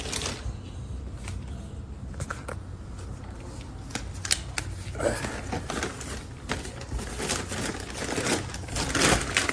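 Thin plastic carry-out bag rustling and crinkling in irregular bursts as things are packed into it and it is handled, busier near the end.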